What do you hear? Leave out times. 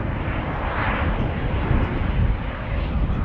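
Boeing 737-800's CFM56-7B turbofan engines whistling at low thrust on the runway.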